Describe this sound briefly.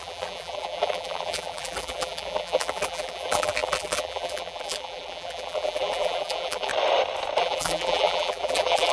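Static from a vintage FM/AM cassette-recorder radio.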